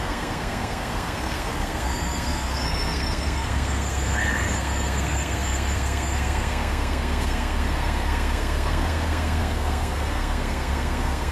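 Steady low rumble of city background noise, growing a little louder about three and a half seconds in, with one short high chirp near the middle.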